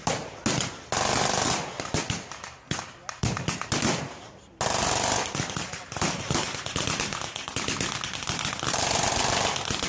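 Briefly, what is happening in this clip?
Blank-firing rifles and machine guns in a rapid, uneven string of cracks.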